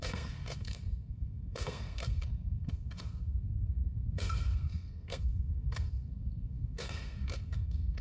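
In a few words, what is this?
pellet rifle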